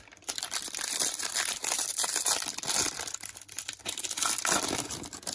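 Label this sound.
card pack wrapper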